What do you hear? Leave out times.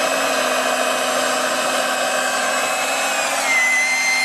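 Radio-controlled Liebherr excavator model with a grapple-saw head working.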